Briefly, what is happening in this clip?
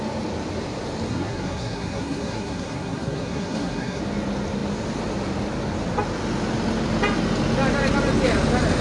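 Road traffic on a wet road: car and truck engines running and tyre noise, with a car horn tooting and voices in the later part.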